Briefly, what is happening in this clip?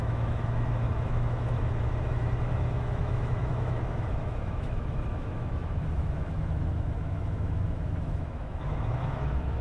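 Road train's diesel engine running on the move, with heavy road and tyre noise, heard from a camera mounted outside the truck.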